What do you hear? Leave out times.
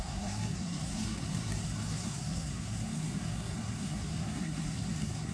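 Leopard 2A6 tank's 1,500 hp MTU V12 twin-turbo diesel engine running steadily at a constant speed, a deep, even drone with no revving.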